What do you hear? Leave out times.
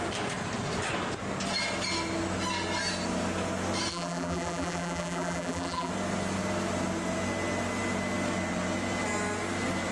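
Ship's crane machinery running steadily while it hoists and swings a shipping container, a loud even drone.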